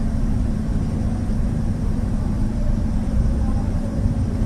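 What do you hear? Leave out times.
Steady low background rumble with a constant hum, unchanging throughout.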